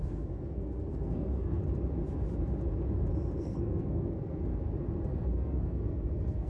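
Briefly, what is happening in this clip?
A car driving along at a steady pace: continuous engine and road noise with no clear changes.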